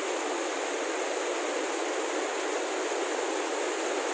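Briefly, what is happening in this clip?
Steady rush of a cascading mountain stream, white water pouring over boulders and spilling from a wooden flume, with no deep rumble.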